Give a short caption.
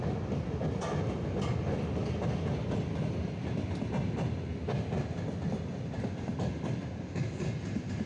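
Passenger train coaches rolling past, their wheels clattering over rail joints in a steady clickety-clack.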